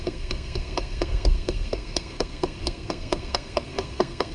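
Light, evenly spaced taps, about four a second, loudest in the middle and stopping shortly before the end, as a new filter is tapped into a fuel injector of a 2001 Yamaha 150 HPDI outboard.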